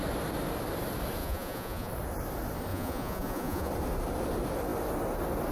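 Snowstorm wind blowing steadily, a low, even rushing noise.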